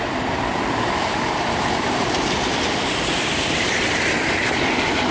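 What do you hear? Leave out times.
City traffic on wet roads.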